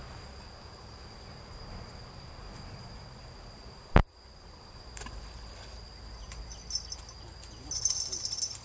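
Insects, crickets or cicadas, calling steadily as two high thin tones, the higher one pulsing. A single sharp knock sounds about four seconds in, louder than anything else, and a high jingling rattle starts near the end.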